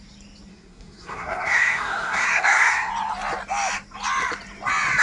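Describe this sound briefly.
A flock of house crows cawing as they compete over food.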